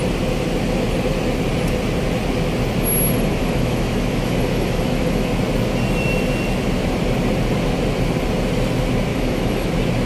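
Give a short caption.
Steady road traffic noise of buses, cars and motorcycles running and idling close by, an even continuous rumble with no single event standing out.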